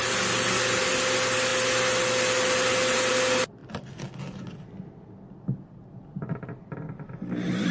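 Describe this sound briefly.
Power drill boring a hole through PVC pipe.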